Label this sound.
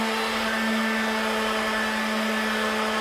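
orbital sander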